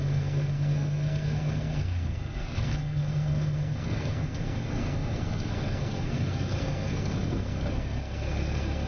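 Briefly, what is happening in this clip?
Motorized rickshaw's engine running steadily while riding through city traffic.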